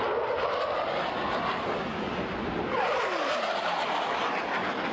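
Fighter jet's engine roar during a low fly-by, with a whine that falls in pitch about three seconds in as the jet passes.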